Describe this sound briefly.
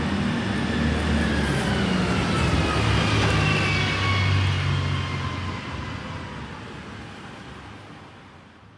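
Surround field recording of road traffic: vehicles passing one after another, their noise swelling and fading.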